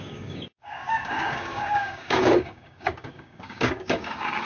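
A rooster crowing once, starting about half a second in, followed by a few sharp knocks, the loudest just after the crow.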